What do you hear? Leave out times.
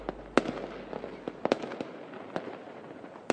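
Close handling of washi tape and scissors over a paper journal.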